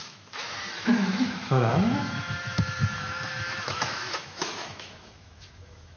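A woman's voice briefly saying 'voilà', followed by a steady hum made of several level tones for about three seconds, which then fades.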